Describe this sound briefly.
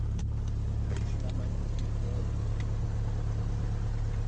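Cessna 172's piston engine and propeller running steadily, heard from inside the cockpit as a constant low drone.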